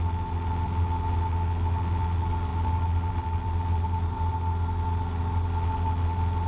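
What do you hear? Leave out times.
Cessna 150J's Continental O-200 engine and propeller droning steadily in flight, heard from inside the small cockpit, with a steady high-pitched whine over it.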